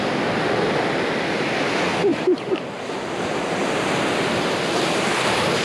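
Surf washing onto a sandy beach, a steady rushing noise, with wind buffeting the microphone. About two seconds in, three short squeaks cut through.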